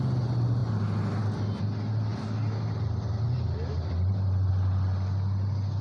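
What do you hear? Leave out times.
Road traffic, cars and pickup trucks, driving past one after another, heard through the windshield from inside a stopped car.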